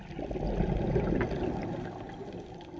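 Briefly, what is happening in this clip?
Scuba regulator exhalation bubbles heard underwater.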